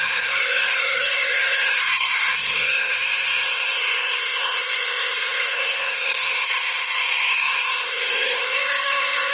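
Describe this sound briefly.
Lawn mower running through very tall, overgrown grass, a steady engine note whose pitch dips briefly several times as it bogs under the load.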